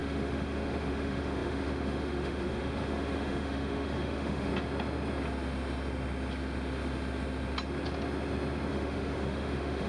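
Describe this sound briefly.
Case 580L Turbo backhoe loader's turbocharged diesel engine running steadily while the backhoe arm works dirt back into a trench. A few sharp clanks sound now and then.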